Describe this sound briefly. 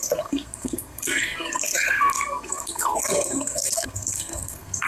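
Bare fingers squishing and mixing rice with curry gravy on a paper plate: a dense run of small wet, sticky clicks and smacks.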